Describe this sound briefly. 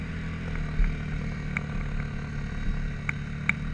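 Dirt bike engine running at low speed close to the microphone, the throttle opening and closing several times so the pitch rises and falls.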